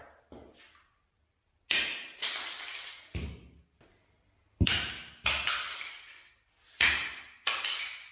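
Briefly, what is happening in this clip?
Rubber mallet striking plastic tile-leveling clips on a freshly tiled floor to knock them off.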